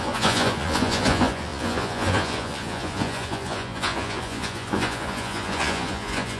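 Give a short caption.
Truck-mounted CrushR dumpster compactor at work: its engine and hydraulics run steadily while the spiked roller drum crushes wood and cardboard debris in a roll-off dumpster, with frequent cracks, snaps and knocks of breaking scrap.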